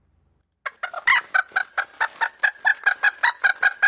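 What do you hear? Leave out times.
Recording of a hen clucking, played back after being pitch-shifted up seven semitones in Audacity.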